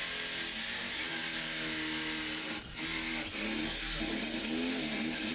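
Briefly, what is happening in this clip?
Corded electric drill with an 18 mm bit running steadily as it bores into the wooden door's edge for the lock cylinder hole, a high whine over the cutting noise.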